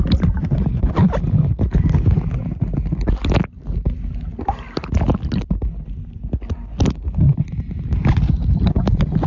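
Riding in a boat: a low rumble and wind on the microphone, with irregular knocks and splashes of water throughout.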